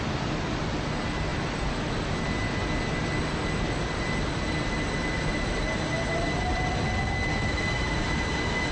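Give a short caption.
c2c Class 357 Electrostar electric multiple-unit trains moving at a station platform: a steady rumble of wheels and running gear, under an electric traction whine of steady high tones.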